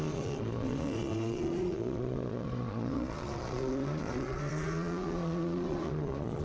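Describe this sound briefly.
Drift car's engine heard from inside the cabin, revving up and falling back again and again while the car slides through drifts, with tyre squeal.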